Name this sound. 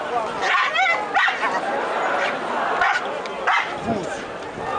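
dog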